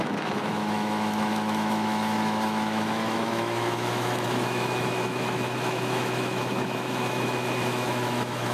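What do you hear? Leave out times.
ATV engine running while riding along, its pitch stepping up and down a few times with speed. Wind rushes over the microphone in gusts.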